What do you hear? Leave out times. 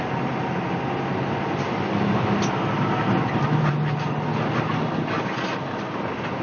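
Semi truck's diesel engine running, with road noise, heard from inside the cab while driving. The engine note rises and falls gently.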